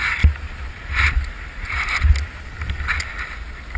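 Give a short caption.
Wind buffeting an outdoor microphone.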